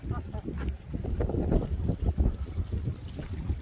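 Wind buffeting the microphone, a gusty, uneven low rumble, with scattered faint knocks over it.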